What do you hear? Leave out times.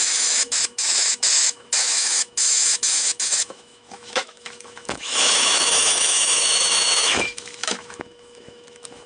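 Airbrush spraying paint through a tape mask around a lure's eye: a string of short on-off hisses.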